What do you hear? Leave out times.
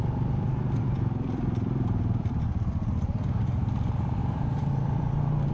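ATV engine running continuously, its pitch rising and falling gently with the throttle, with some rattling.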